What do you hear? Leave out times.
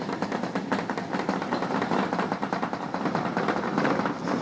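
Osaka Municipal Subway Tanimachi Line train running between stations: a steady noise of wheels on rails and running gear.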